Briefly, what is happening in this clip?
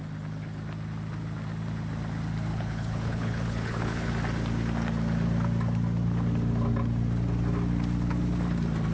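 Toyota Land Cruiser FZJ80's 4.5-litre straight-six engine running at low speed as the truck crawls past close by on a dirt track.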